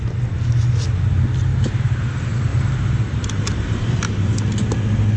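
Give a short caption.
Motorcycle engines idling and running at low speed, a steady low rumble.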